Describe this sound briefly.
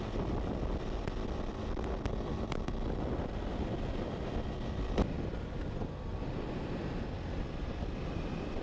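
Husqvarna Svartpilen 401's single-cylinder engine running under way on a washboard gravel road, mixed with wind buffeting the microphone and tyre rumble.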